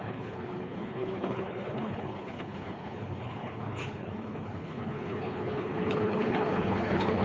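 Steady rumbling background noise that grows louder near the end, with a few faint clicks from a screwdriver working on the microwave oven's magnetron mounting.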